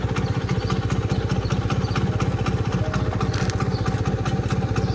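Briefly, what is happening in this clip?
Vespa scooter running steadily while being ridden on the road.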